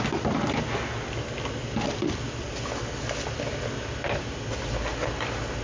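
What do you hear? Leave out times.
Scattered light clicks and taps as a plastic tub is handled and wafer cubes are picked out and set down, in small clusters, over a steady low hum.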